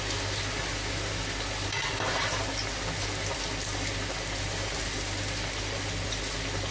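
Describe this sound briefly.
Potato-coated eggs deep-frying in hot oil, a steady sizzle.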